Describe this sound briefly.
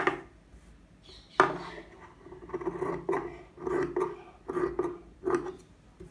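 Tailor's scissors cutting through blouse fabric on a table.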